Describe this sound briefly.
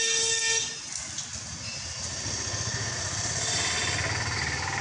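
A vehicle horn sounds one long steady note.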